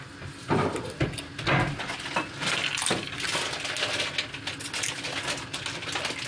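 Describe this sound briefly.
Cockles being pried open with a metal spoon: repeated clicking, scraping and knocking of spoon and shell against each other.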